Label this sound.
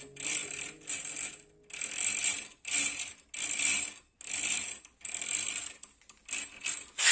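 gears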